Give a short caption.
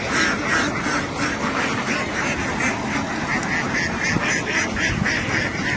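A large flock of domestic ducks quacking continuously, many calls overlapping into a dense chatter.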